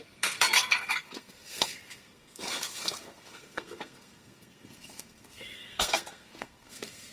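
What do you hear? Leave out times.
Metal cooking pots, lids and utensils clattering and clinking in several short spells, with single knocks between.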